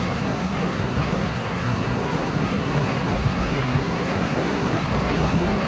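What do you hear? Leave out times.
Heavy rain pouring down, a dense steady hiss.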